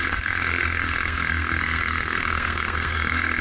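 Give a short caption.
Go-kart's single-cylinder engine running hard at racing speed, its note cutting out briefly several times over bumps, a sign of the spark plug cap having come loose.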